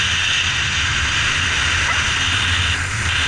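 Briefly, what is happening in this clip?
Rotax 912ULS four-cylinder four-stroke engine and three-bladed propeller of an ultralight trike running steadily in flight.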